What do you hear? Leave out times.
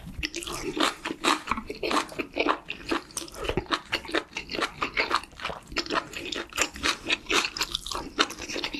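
Close-miked ASMR eating: chewing spicy stir-fried webfoot octopus with bean sprouts and rice, with a steady run of wet crunches, smacks and mouth sounds, and the odd click of wooden chopsticks against the pan.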